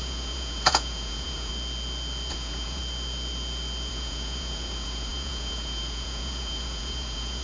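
Steady low electrical hum with faint high whining tones, broken about half a second in by one sharp double click.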